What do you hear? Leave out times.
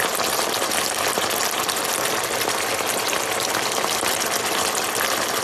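Thick sauce of a spicy wild boar stir-fry bubbling and sizzling in a pan, a steady dense crackle of bursting bubbles.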